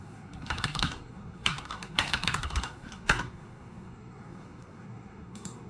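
Typing on a computer keyboard: several short bursts of keystrokes, ending about three seconds in.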